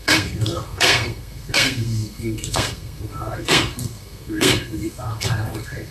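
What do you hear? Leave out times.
Metal fork and knife clicking against a plate while cutting and picking at salad.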